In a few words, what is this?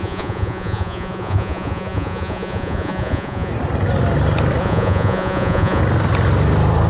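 vehicle engine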